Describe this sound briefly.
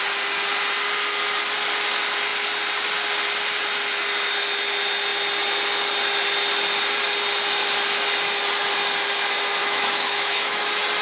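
Electric drill spinning a 3D-printed frother in a tub of water and foaming agent, whipping it into foam for aircrete.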